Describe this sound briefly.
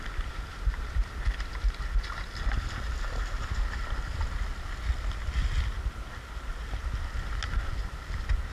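Creek water running steadily, with a low wind rumble on the microphone and scattered sharp clicks and taps.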